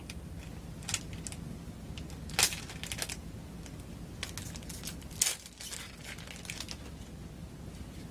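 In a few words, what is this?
card pack wrapper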